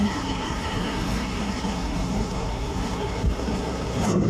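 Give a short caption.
Straw baling machine humming steadily with a constant tone.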